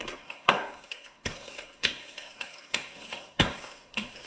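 Wooden rolling pin being rolled back and forth over pizza dough on a kitchen countertop. A series of sharp wooden knocks comes every half second to second with each stroke.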